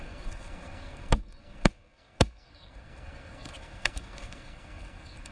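Wood knocking on wood as stick legs are seated into the holes of a small split-log tabletop: three sharp knocks about half a second apart, then one more, after a stretch of handling and rustling.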